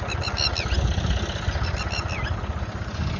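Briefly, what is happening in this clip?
A tractor's diesel engine running as the tractor drives over a tilled field.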